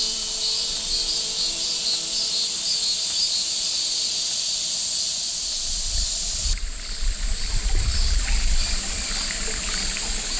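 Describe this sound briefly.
Outdoor forest ambience: a steady high hiss with repeated chirping.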